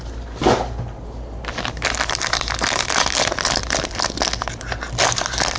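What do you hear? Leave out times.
Trading-card pack wrappers being torn open and crinkled, with cards rubbing and tapping as they are handled, in irregular flurries of short rips and rustles.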